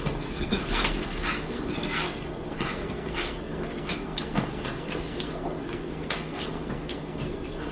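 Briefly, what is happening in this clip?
Eating at a table: scattered small clicks and taps of a fork and fingers against plates.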